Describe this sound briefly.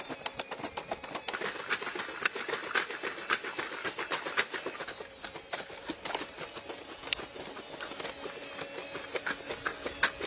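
Four-legged walking robot running: a steady mechanical whine in two tones, with many irregular clicks and taps from its footfalls and joints.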